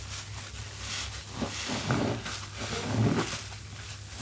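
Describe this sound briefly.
Soap-drenched sponge being squeezed and kneaded by gloved hands in a tub of foamy water: a run of wet squelches and crackling suds.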